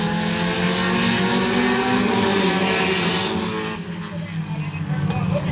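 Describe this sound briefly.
A pack of Pure Stock race cars running together on a paved oval, their engines droning in a layered mix of pitches.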